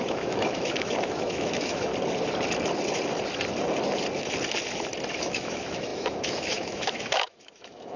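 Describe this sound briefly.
Mountain bike riding fast downhill on a dirt trail: a steady rush of wind on the camera's microphone, with tyre roll and a constant clatter of small knocks and rattles from the bike.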